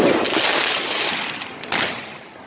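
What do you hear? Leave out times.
Fireworks going off.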